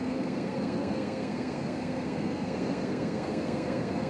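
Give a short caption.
Airbus A320neo cabin noise on the descent to land: a steady rush of engine and airflow.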